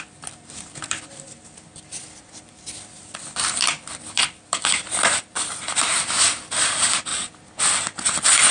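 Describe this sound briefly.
Thick plastic jigsaw puzzle pieces being picked up, set down and slid over a sheet of card: irregular clicks and knocks with short scraping and rustling strokes.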